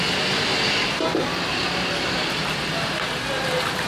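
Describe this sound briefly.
Large aluminium pot of meat and water boiling with a steady hiss over a street-kitchen background.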